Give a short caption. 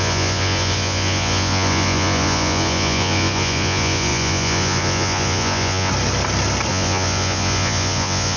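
Massey Ferguson 7250 DI tractor's diesel engine running steadily under load while it drives a rotary tiller through flooded paddy mud.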